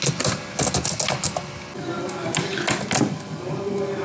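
Computer keyboard keys clicking in a quick run of typing for about a second and a half, followed by a few single clicks near the three-second mark.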